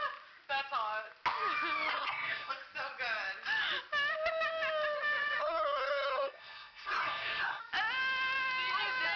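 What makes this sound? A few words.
child voice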